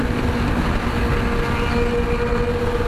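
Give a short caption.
Onboard sound of a Kawasaki Z900's inline-four engine pulling hard from low revs.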